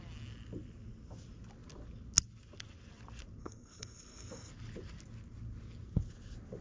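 Fishing gear being handled aboard a plastic kayak: scattered small clicks and knocks, with a sharp click about two and a half seconds in and a dull thump on the hull a little after six seconds.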